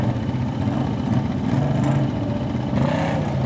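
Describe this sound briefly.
Several ATV engines running and revving as the quads churn through a muddy creek, their pitch rising and falling with the throttle.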